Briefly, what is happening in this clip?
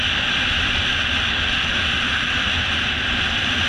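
Wind rushing over the camera and tyres humming on asphalt as a mountain bike coasts downhill, growing steadily louder as it picks up speed.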